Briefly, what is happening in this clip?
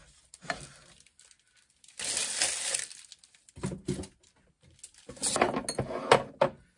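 Glass spice jars with metal screw lids and a wooden rack being handled on a countertop: repeated clinks and knocks over stretches of rustling, broken by short pauses.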